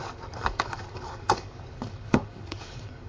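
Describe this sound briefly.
Cardboard and plastic wrapping being handled as a sealed trading-card hobby box is opened and its wrapped inner boxes are taken out.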